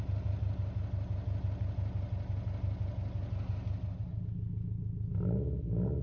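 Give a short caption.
Subaru WRX STI's turbocharged flat-four engine through a Remark axle-back exhaust, heard right at the tailpipes.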